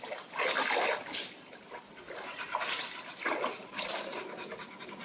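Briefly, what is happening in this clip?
Dogs panting.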